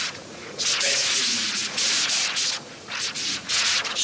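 Rustling, rubbing noise on the microphone in irregular bursts, each lasting under a second to about a second, with quieter gaps between them.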